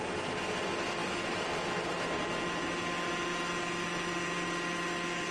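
Four-column hydraulic deep drawing press's power unit running with a steady hum and whine that does not change.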